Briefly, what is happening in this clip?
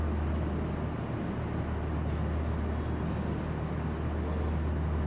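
Railway station ambience: a steady low engine hum under a constant wash of background noise.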